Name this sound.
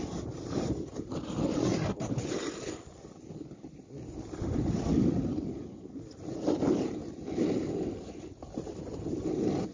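snowboard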